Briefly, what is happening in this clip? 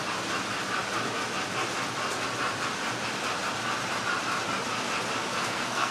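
Several electric model railway trains running on the layout at once.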